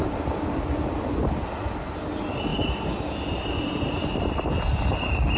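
Freight train hauled by an R100-class diesel-electric locomotive approaching slowly: a low rumble with scattered clanks, and a high, steady wheel squeal setting in about halfway through.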